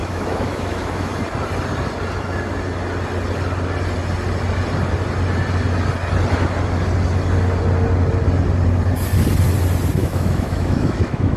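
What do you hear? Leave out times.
Wind rumbling on a phone microphone over a steady low hum.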